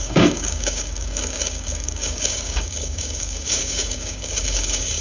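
Plastic bread bag crinkling as it is shaken and tipped to slide slices of bread out, with one sharp thump about half a second in.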